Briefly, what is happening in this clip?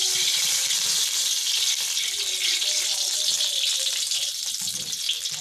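Cooking oil sizzling in a hot iron karahi that was heated dry.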